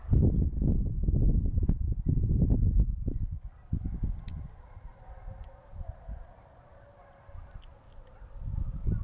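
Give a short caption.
A pack of hounds baying faintly in the distance, while the trial dogs run.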